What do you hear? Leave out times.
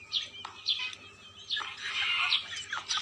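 Mouse squeaking over and over in high-pitched chirps and short wavering squeals, mixed with many sharp clicks.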